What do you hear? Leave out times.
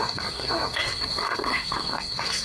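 A flock of Muscovy ducks and chickens pecking rice from a shallow tray: many rapid bill taps and clicks against the tray, mixed with short clucks and calls from the birds. A steady high-pitched tone sits underneath.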